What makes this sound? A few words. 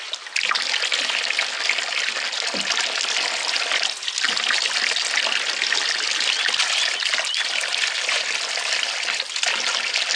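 knocking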